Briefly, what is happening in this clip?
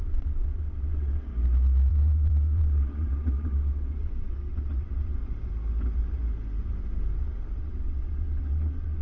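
Toyota Hilux Vigo pickup driving slowly over soft sand dunes: a heavy, steady low rumble, with a faint whine that rises and falls as the engine's revs change.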